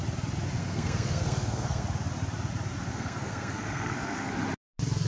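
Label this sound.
background noise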